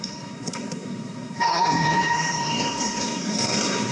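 A ThyssenKrupp elevator's call button clicks, then its arrival chime sounds once, a single ding that rings and fades over about a second and a half. Near the end a brief rush follows as the doors start to slide open.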